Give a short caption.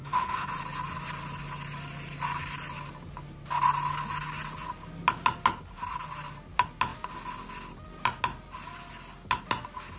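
Motorcycle intake valve being lapped onto its seat with valve-grinding paste, spun back and forth by hand on a lapping stick. It makes a gritty rasping in quick strokes, broken by several short pauses.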